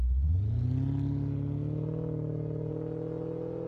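Aston Martin Virage Volante's 6.3-litre V8 pulling away from idle through its exhaust: the low idle rumble gives way about half a second in to rising revs, which then level off and hold as the car drives off.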